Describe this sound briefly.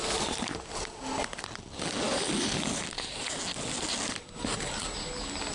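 Handling noise on the camera's microphone: irregular rustling and scuffing, broken by many sharp clicks and knocks at uneven intervals.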